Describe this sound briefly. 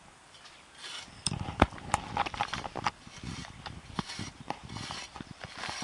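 Hand excavation tool scraping and clicking in soil.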